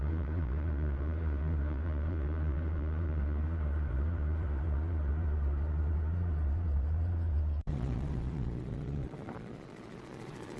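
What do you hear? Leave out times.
Robinson R44 helicopter's piston engine and rotor running on the ground as the blades spin up, a loud steady low hum.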